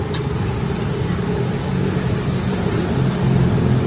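Steady low rumble of street traffic, with one sharp click about half a second in.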